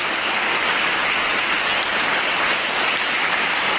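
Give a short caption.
An audience of schoolchildren applauding, many hands clapping together; it starts suddenly and holds steady.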